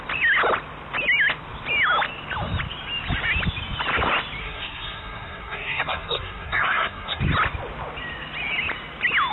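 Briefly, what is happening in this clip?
Ospreys calling.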